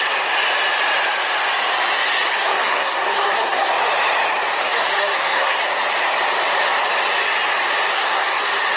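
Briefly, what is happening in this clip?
Freight train of empty container flat wagons passing through at speed.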